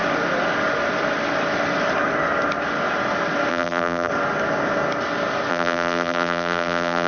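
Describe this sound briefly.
Water running down a water slide and pouring into the splash pool, a steady rushing noise with a steady hum under it.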